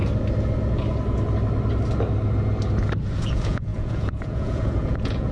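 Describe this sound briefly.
Fishing boat's engine and hydraulic deck winch running with a steady low hum, with scattered clicks and knocks from rope and gear on deck.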